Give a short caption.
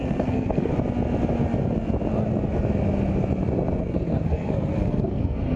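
Sport motorcycle engine running at cruising speed under heavy wind rush, with the engine note drifting gently up and down.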